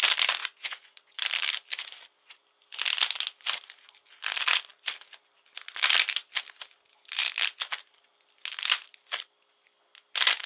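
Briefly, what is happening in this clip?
Crisp crackling and crinkling as hands squeeze and break the hardened coating on soft clay, tearing the coating off in quick bursts.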